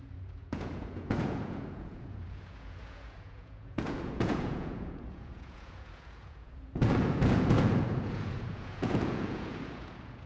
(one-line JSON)
{"title": "Maribor, Slovenia - stars falling", "date": "2015-07-12 00:02:00", "description": "fireworks, saturday night", "latitude": "46.56", "longitude": "15.65", "altitude": "269", "timezone": "Europe/Ljubljana"}